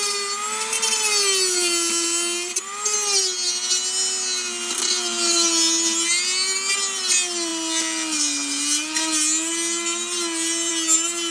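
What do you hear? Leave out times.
Dremel rotary tool running at high speed while cutting small plastic fins. Its whine dips and wavers as the bit bears into the plastic.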